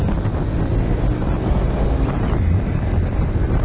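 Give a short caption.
Heavy wind buffeting the microphone of a motorcycle accelerating hard, with the TVS Victor's 110cc single-cylinder engine running under the rush.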